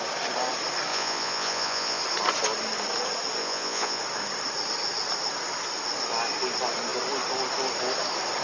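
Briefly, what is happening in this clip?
Steady, high-pitched insect chorus: a continuous shrill drone with a few faint clicks.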